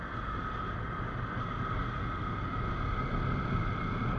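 Motorcycle riding along at a steady speed, its engine running under a constant rumble of road and riding noise.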